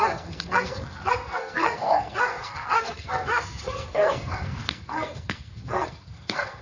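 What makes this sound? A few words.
dog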